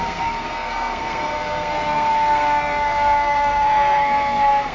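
Fire engine's air horn sounding one long blast, a chord of two steady tones that sags slightly in pitch and grows louder, then cuts off sharply near the end.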